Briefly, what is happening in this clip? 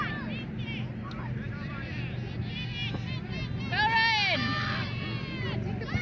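Children's voices shouting and calling out across an open soccer field in short high cries.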